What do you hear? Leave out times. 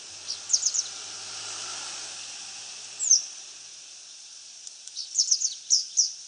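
Japanese wagtail singing.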